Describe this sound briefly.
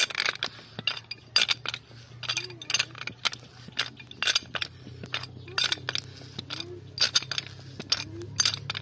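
Ratcheting hand pipe threader cutting a thread onto a 3/4-inch PVC pipe.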